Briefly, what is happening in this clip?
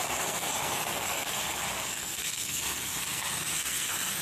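Water spraying from a garden hose onto banana plants and the leaf-littered ground, a steady hiss of spray washing dust off the leaves.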